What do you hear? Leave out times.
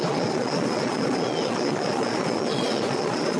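Outdoor ambience: insects trilling in rapid, even pulses.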